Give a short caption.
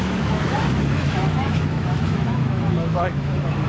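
Street traffic.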